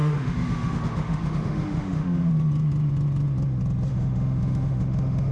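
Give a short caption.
Snowmobile engine idling steadily.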